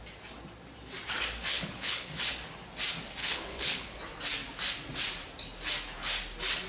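Trigger spray bottle spritzing water onto long hair in quick, evenly spaced squirts, about three a second, starting about half a second in.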